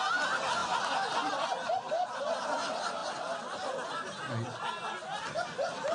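Audience laughter: many people laughing at once, steady throughout.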